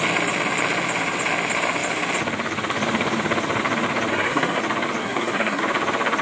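Military transport helicopter hovering overhead: steady turbine and rotor noise with a fast, even beat from the main rotor blades. The sound shifts abruptly about two and a half seconds in.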